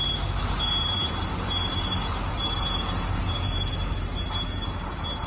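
Vehicle reversing alarm beeping about once a second, high-pitched, over a steady low engine rumble.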